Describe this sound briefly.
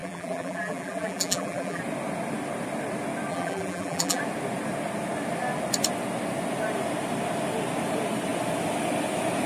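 A WAP-4 electric locomotive and its coaches roll slowly past.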